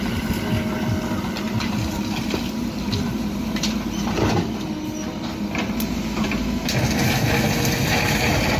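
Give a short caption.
Diesel engines of a Mahindra SX backhoe loader and a Massey Ferguson tractor running while the backhoe digs and loads broken stone.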